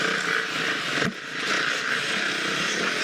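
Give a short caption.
Husqvarna FX 350 single-cylinder four-stroke dirt bike engine running at race pace off-road, its pitch wavering as the throttle opens and closes.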